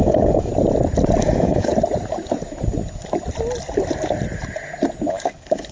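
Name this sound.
fish splashing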